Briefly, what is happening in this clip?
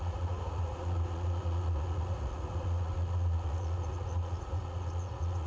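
Plow truck driving, heard from inside the cab: a steady, loud low rumble of engine and road, with engine tones wavering up and down as the truck changes speed.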